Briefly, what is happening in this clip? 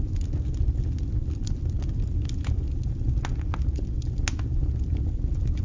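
Small wood campfire crackling: a steady scatter of sharp snaps and ticks over a low rumble of flame.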